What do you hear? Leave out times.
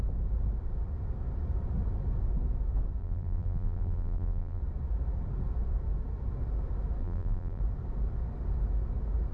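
Steady low rumble of a car driving slowly along city streets: engine and tyre noise with no sharp events.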